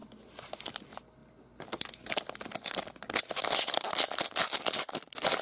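Wrapper of a 2021 Panini Mosaic baseball card pack crinkling and tearing as it is opened. The crackle starts about two seconds in and runs as a dense flurry until near the end.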